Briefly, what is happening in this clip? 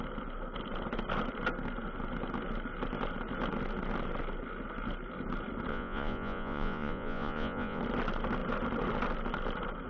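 Steady, loud running noise of a vehicle travelling along a rough dirt track, with scattered knocks and rattles from bumps.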